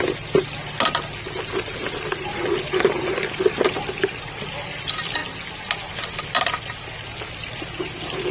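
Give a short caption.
Water splashing and sloshing as hands and a plastic bucket work in a shallow stream pool, with irregular sharp knocks and clicks.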